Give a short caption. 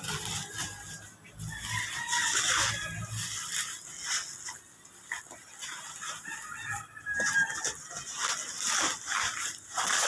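Bubble wrap and plastic packing tape being torn and pulled off a long cardboard box.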